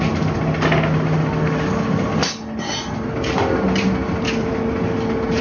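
Irregular metal knocks and clinks from metalworking in a workshop, over a steady machine hum.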